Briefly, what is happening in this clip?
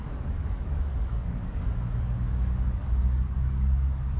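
Low engine rumble of a motor vehicle.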